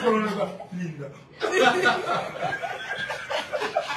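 People talking and chuckling, with a brief lull about one and a half seconds in.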